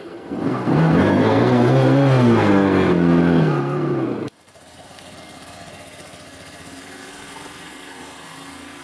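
Honda motorcycle engine revving loudly as it pulls away, the pitch rising and then falling. About four seconds in it cuts off abruptly to a quieter, steady engine run.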